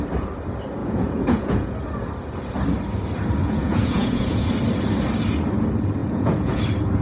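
Passenger train running on the rails, heard from inside the carriage: a steady rumble of wheels on track with scattered clicks, and a high wheel squeal rising in about four seconds in and fading a second or two later.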